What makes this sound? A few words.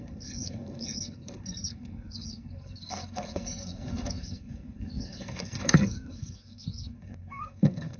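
myna chicks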